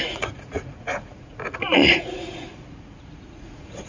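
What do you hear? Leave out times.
Handling noise from setting up a portable PA speaker with a built-in mixer: scattered clicks and knocks from the plastic cabinet, cables and knobs.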